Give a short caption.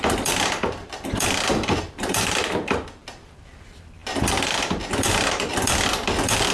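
1985 Suzuki LT230S Quadsport engine being turned over by hand with the spark plug out, to work fresh oil into the oil filter.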